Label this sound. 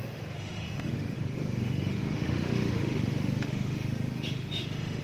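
traffic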